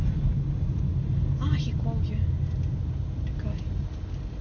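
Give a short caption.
Low rumble of a car driving, heard from inside the cabin.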